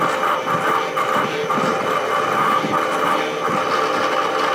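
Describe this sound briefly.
Bench drill press motor running steadily while holes are drilled into small wooden blocks.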